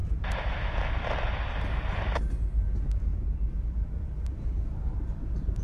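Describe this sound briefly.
Coal train of hopper cars rolling by with a steady low rumble and scattered faint clicks.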